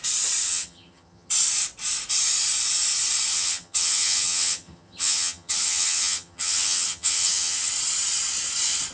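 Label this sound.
aerosol spray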